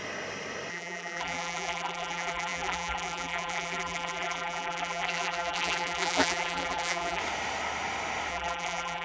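Portable gas-canister burner fitted with a radiant heater dome, burning with a steady hiss that steps up a little louder about one and a half seconds in.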